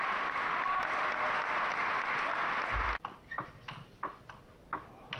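Arena crowd applauding, broken off abruptly a little over two and a half seconds in by a table tennis rally: the celluloid ball clicking sharply off the rackets and the table about three times a second.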